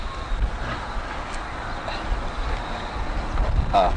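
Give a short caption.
Steady low outdoor rumble with a few faint short tones.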